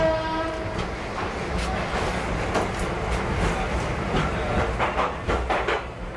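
A train horn sounds one steady note for about a second. Then a passenger train rolls out with a continuous rumble and irregular wheel clatter over rail joints and points, heard from an open coach doorway.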